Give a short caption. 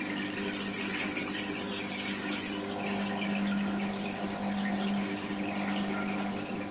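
Aquarium pump humming steadily, swelling and fading slightly, with water trickling and bubbling in the tank.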